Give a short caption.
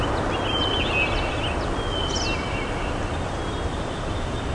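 Forest ambience: small birds chirping and whistling in short phrases over a steady background hiss.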